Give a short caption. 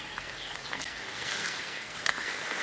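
Leafy branches rustling, with a few sharp snaps and crackles, as they are handled and laid onto a shelter frame, over a steady high hiss of forest ambience.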